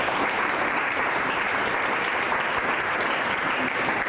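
Audience applauding, with steady, dense clapping throughout.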